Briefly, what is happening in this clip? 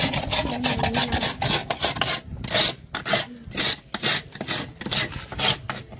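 Hand ice scraper rasping across a large block of ice in quick repeated strokes, shaving ice for a raspado (Mexican shaved-ice treat).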